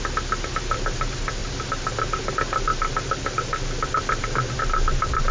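Something loose inside a 4x4 rattling as it drives over a rough gravel track: a rapid, uneven ticking with a steady low engine and road rumble underneath. It grows louder near the end.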